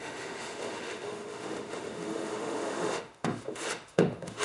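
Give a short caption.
Metal putty knife scraping and spreading epoxy fairing compound over a plywood hull patch, in quick repeated rasping strokes.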